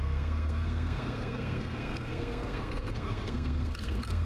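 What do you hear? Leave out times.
Riding through city traffic: vehicle engines and road noise with a heavy low wind rumble on the microphone.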